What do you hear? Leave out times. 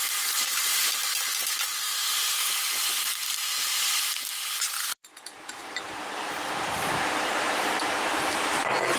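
Paper towel rubbing over a metal knife handle: a steady, scratchy hiss in three stretches that each stop abruptly.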